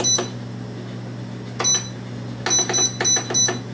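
Power Air Fryer's control panel beeping as its buttons are pressed to reset the cooking timer: a single beep, another about a second and a half later, then a quick run of about six beeps near the end. A low steady hum runs underneath.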